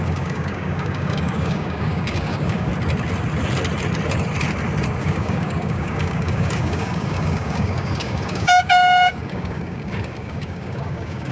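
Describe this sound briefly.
Old Tata bus's diesel engine running on the road, heard from inside the bus along with road noise.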